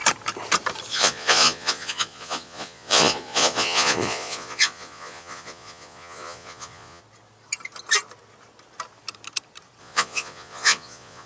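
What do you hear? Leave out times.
Irregular metal clicks, clinks and knocks as a kayak trolling motor is handled and fitted into its mounting bracket, some strikes ringing briefly.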